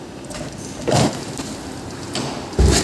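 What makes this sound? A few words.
handling noise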